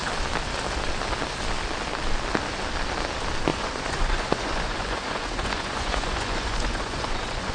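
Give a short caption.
Heavy rain falling steadily: a dense, even hiss of rain with many close individual drop impacts pattering through it.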